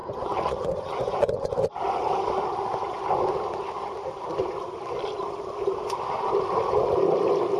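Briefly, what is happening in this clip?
Muffled underwater churning and bubbling of pool water heard through a submerged camera's microphone, with wavering squeaky tones rising and falling through it. It is steady and loud.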